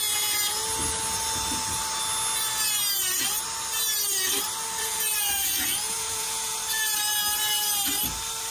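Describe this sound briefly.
Dremel rotary tool running at high speed, grinding through the wire-mesh funnel of a minnow trap to widen its entrance hole.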